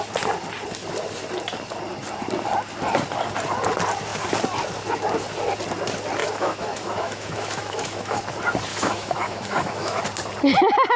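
Footsteps and rustling as people and several Great Danes move along a woodland trail through undergrowth. About a second before the end a loud, pulsing animal call breaks in.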